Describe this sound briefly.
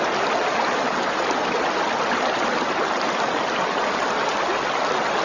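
Stream water rushing steadily over rocks.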